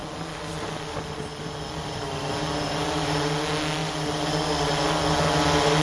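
Hexacopter's electric motors and propellers humming steadily, growing louder; its props are out of balance and need balancing, by the owner's account.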